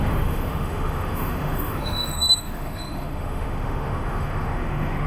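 Steady low rumble of street traffic, with one short, high-pitched squeal about halfway through.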